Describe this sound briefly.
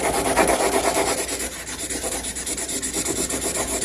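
Felt-tip marker scribbling rapidly back and forth on paper over a wooden table, colouring in a large area with steady strokes.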